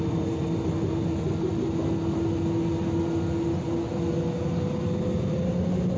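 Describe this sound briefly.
Cabin noise of a Translohr tram, a rubber-tyred electric tram guided by a single rail, running between stops: a steady low rumble with two steady whines from its electric drive.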